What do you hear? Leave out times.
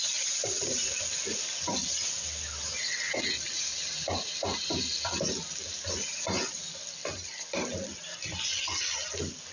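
Raw meat pieces sizzling as they fry in hot oil with browned onions in a metal pressure cooker.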